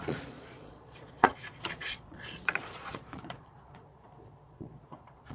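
Plastic electrical plug on an alternator being squeezed and worked loose by hand, with scattered small plastic clicks and knocks; the sharpest click comes about one and a half seconds in.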